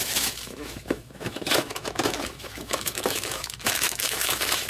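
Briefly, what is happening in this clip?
Plastic wrapping crinkling and tearing in irregular bursts of handling, as sealed trading-card boxes are opened.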